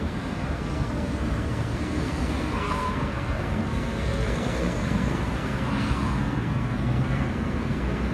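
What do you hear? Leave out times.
Steady low rumble of a CFM56-powered Airbus A320 jet airliner passing high overhead, mixed with road traffic, with a few cars whooshing by.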